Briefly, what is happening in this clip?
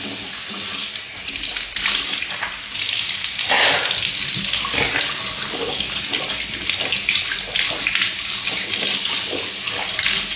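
Bathroom tap running into the sink: a steady rush of water with scattered small knocks.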